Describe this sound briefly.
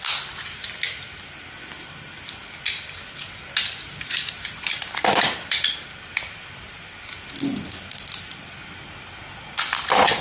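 A snap-off utility knife blade cutting and prying into a bar of soap, with sharp crackling clicks and snaps as pieces of its hard outer layer break away. The crackles come in irregular clusters with short quiet pauses between.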